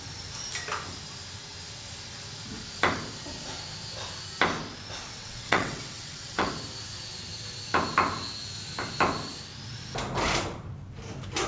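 Hammer driving a wood chisel into a timber beam: about eight sharp knocks at uneven intervals, some in quick pairs.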